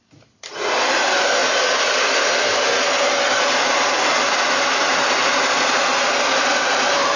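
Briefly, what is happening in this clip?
Drybar handheld hair dryer running steadily on high, blowing on hair.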